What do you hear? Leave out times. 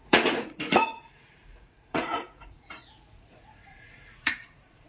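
An aluminium cooking pot clanking onto the metal pan support of a gas stove.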